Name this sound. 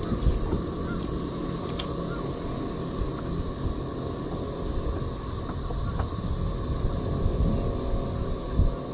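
goose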